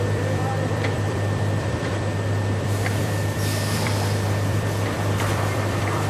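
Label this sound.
capping machine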